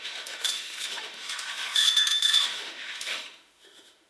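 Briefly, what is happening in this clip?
Kitchenware being handled: glass bottles and enamel pots and bowls clinking and clattering.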